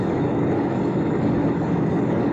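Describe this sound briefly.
Diesel engine of a Shigaraki Kohgen Railway SKR401 railcar running under way, heard from inside the car.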